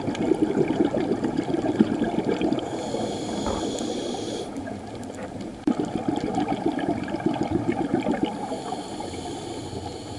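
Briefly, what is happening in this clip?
Scuba diver breathing through a regulator, heard from inside an underwater camera housing: three bursts of gurgling exhaled bubbles, each ending in a short higher hiss.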